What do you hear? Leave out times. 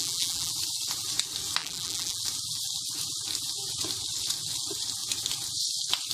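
Small peeled shrimp and onion sizzling in oil in a nonstick pan, a steady hiss with scattered crackles, while a spatula stirs and scrapes through them. The shrimp's own released water has cooked off, so they are now frying in the oil.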